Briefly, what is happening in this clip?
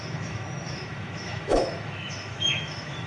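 Small birds chirping in quick repeated bursts among the courtyard trees, over a steady low hum.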